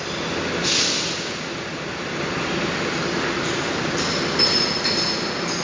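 A large coach bus moving slowly with its engine running. About half a second in there is a short burst of air hiss, and from about halfway on come repeated short, high-pitched squeals.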